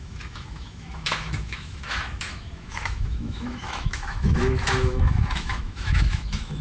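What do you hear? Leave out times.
Plastic window tint film crinkling and rustling in short, irregular crackles as it is handled and pressed against a car door window.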